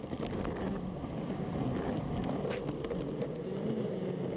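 Longboard wheels rolling over rough concrete, giving a steady, loud rolling noise.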